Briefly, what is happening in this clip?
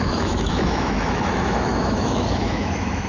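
Cars driving over the level crossing and past at close range, the nearest a Land Rover Defender.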